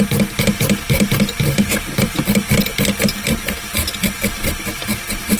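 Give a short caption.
A hand tap turned in a T-handle tap wrench, cutting threads in a freshly drilled hole in a cast-iron lathe bed.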